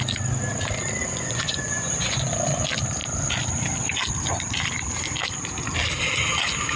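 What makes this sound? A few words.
footsteps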